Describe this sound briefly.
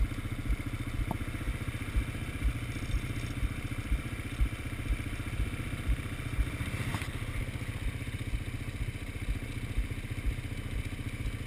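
Quad bike engine idling with a steady low throb, and a few brief knocks or clicks along the way.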